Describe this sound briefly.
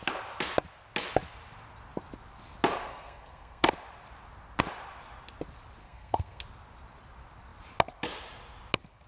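Axe chopping into split cedar planks.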